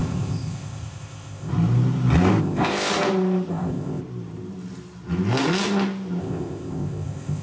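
2010 Ford Mustang's 4.0-litre V6 running with its muffler removed, settling from a start-up flare into idle and then revved twice, the pitch rising and falling each time, with a third rev starting near the end.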